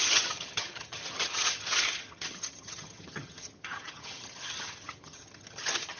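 Clear plastic film on a diamond-painting canvas crinkling and rustling in irregular bursts as the canvas is handled, turned around and smoothed flat by hand.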